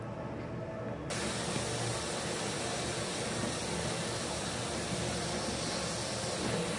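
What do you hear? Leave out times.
Pressure cooker on a gas stove hissing steadily as steam escapes under pressure from its vent weight.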